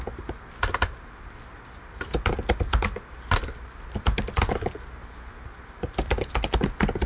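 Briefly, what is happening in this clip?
Typing on a computer keyboard: quick runs of keystrokes in several short bursts with pauses between them.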